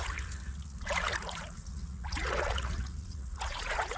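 Shallow dam water sloshing in short splashes about once a second, over a steady low rumble of wind on the microphone.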